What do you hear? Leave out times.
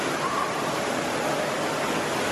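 Steady rush of running and falling water, a constant loud hiss from the water park's slides and cascades.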